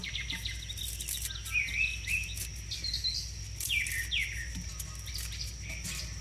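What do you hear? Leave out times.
Small birds chirping and calling outdoors, short chirps and quick rising and falling notes scattered throughout, over a steady high-pitched tone.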